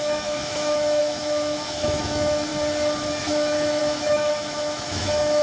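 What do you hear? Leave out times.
CNC router spindle whining at a steady pitch while its small bit carves a relief pattern into a wooden panel, with the hiss of the cut through the wood.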